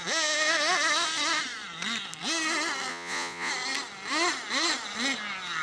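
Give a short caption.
Nitro RC buggy's small glow engine revving up and down repeatedly.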